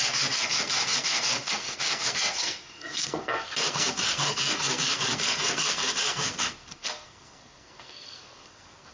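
Brass-backed hand saw (backsaw) cutting a hardwood board by hand, with quick, even strokes at about five a second. The sawing pauses briefly about two and a half seconds in, resumes, and stops about six and a half seconds in.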